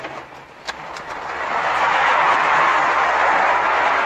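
A vehicle passing on the street: a rush of road noise that swells from about one and a half seconds in, peaks near the three-second mark and begins to fade at the end, with a faint click just before a second in.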